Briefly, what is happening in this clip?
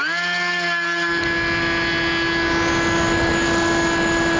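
The Bixler 2's brushless outrunner motor (NTM Prop Drive 35-30 1400kv) spinning a 9x6 propeller, heard through the plane's onboard camera.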